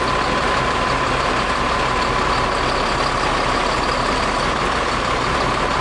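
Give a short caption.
Heavy-equipment diesel engines, an excavator and a Mack dump truck, running steadily with a steady high whine over them.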